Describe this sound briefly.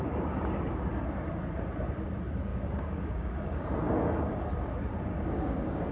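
Eurocopter EC135 air-ambulance helicopter flying past at a distance: a steady rotor and turbine drone, with faint high chirps above it.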